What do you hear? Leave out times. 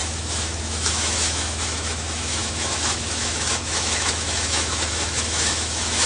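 Spaghetti with prawns sizzling and bubbling in a stainless steel frying pan after a splash of water, a dense steady crackle that eases off briefly a couple of times. A steady low hum runs underneath.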